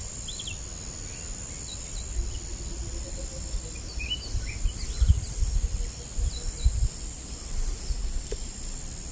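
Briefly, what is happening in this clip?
Steady high-pitched insect drone in the countryside, with scattered short bird chirps and bursts of low rumble from wind on the microphone.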